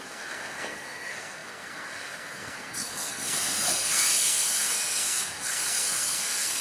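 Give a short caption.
Class S11 diesel multiple unit rolling slowly along a curve through a junction's points. A few wheel clacks come over the rail joints.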